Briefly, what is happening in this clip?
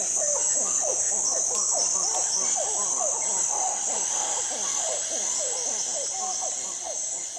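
Night chorus of frogs and insects.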